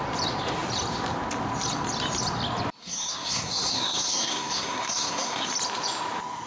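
Small birds chirping, many short repeated calls, over steady outdoor background noise with a faint steady tone underneath. The sound drops out for an instant about two and a half seconds in and picks up again with more chirping.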